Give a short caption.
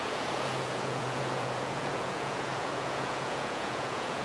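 Steady rush of ocean surf breaking on a sandy shore.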